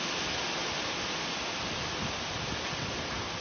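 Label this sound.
wind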